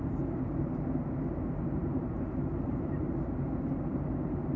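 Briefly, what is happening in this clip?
Cabin noise inside a Boeing 737 MAX 8 airliner during descent: a loud, steady, low rumble of airflow and engine drone.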